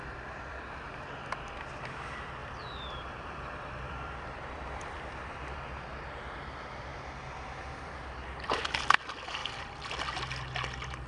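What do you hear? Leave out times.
Water sloshing and lapping along a rocky shore over a steady low rumble, with two faint short chirps.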